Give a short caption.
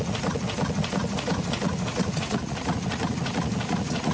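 Vertical marine steam engine running steadily, its rods, crossheads and valve gear making a fast, even mechanical clatter.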